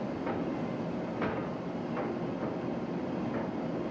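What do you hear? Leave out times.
Diesel engine of a wheeled logging machine running steadily under way, with irregular sharp clanks and rattles from the machine jolting over slash and logs.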